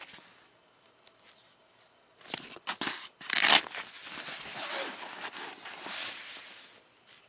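Lowepro Classified 200 AW nylon camera bag being handled and turned over: fabric rustling and scraping in bursts, loudest a little under four seconds in, with a few short clicks and knocks from its fittings.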